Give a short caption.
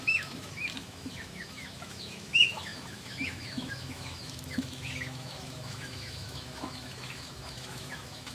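A flock of Muscovy ducks and ducklings feeding on rice bran.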